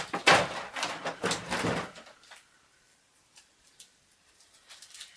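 Handling noise of plastic toy starships and a paper instruction sheet: rustling and clattering for about two seconds, then a few faint clicks.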